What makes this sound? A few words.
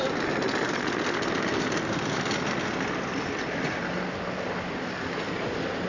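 vehicle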